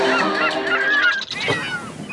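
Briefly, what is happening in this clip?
A flock of birds calling, many short squawks overlapping.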